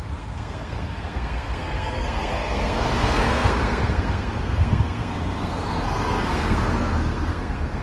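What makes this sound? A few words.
traffic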